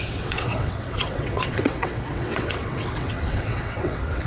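Steady high-pitched drone of insects, with two sharp handling clicks a little under two seconds in and again about two and a half seconds in.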